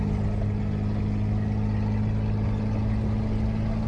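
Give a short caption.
Mitsubishi Pajero's 3-litre V6 petrol engine running as the 4x4 drives along a rutted dirt track.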